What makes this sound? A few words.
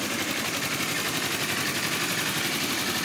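motorcycle engine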